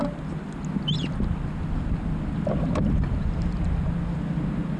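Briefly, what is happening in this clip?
Wind rumbling on the microphone.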